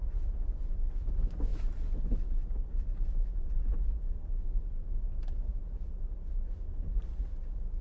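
Steady low rumble of wind buffeting the microphone, mixed with the road noise of a slowly moving vehicle, with a few faint knocks.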